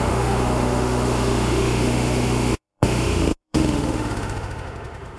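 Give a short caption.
Gas engine of a belt-driven pressure washer running at a steady speed.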